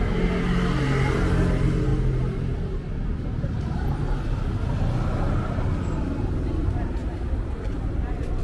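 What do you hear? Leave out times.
Busy city street ambience.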